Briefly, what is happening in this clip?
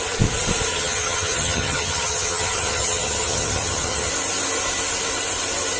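Steady, unchanging hiss with a low hum, like a small motor running.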